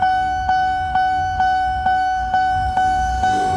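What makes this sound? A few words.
crossing bell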